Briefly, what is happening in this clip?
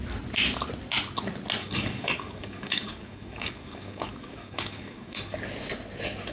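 Mouth sounds of chewing steamed momo dumplings.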